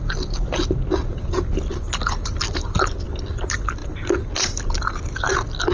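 A person chewing and biting food: wet mouth clicks and crisp crunches, with a few sharper crunches about four seconds in and again near the end.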